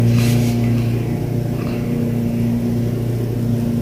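Steady low electrical hum, with a brief faint rustle about half a second in.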